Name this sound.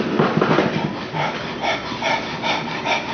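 dog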